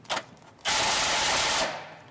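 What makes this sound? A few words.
power tool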